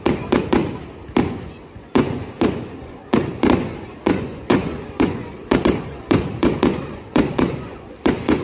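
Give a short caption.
Fireworks display.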